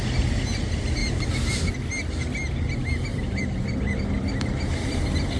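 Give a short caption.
Birds chirping over and over in short calls above a steady low rumble of wind or surf.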